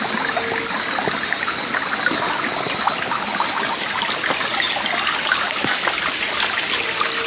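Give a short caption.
Small rocky forest creek running, a steady rush and trickle of water over stones.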